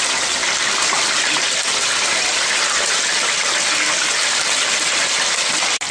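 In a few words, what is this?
deep fryer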